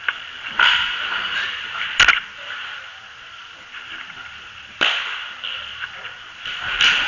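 Hollow knocks and thumps inside a plastic roller ball on water as the rider tumbles and hands and feet strike the shell, with water sloshing against it; about half a dozen sharp knocks, the sharpest about two seconds in, several more near the end.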